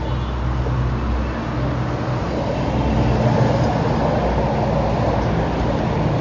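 Steady low rumble of motor vehicles running in the background, with a brief break in the sound just after the start.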